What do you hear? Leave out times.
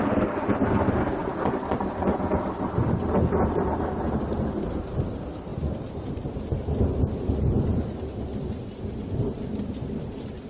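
Thunder.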